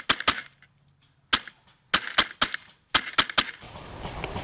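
Airsoft Polar Star DMR firing about a dozen sharp, snappy shots in quick groups: three together, one alone, three more, then four in fast succession, with dead silence between them. Steady outdoor background noise comes back about three and a half seconds in.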